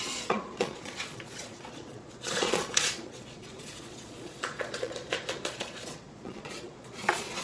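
A utensil stirring in a cooking pot, clinking and scraping against its sides in short irregular knocks, with a longer scrape about two and a half seconds in: powdered pectin being stirred into warm juice.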